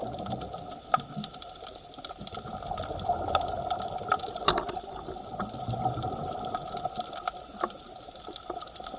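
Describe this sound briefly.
Underwater sound picked up through an action-camera housing: a steady mechanical hum and whine over muffled water noise.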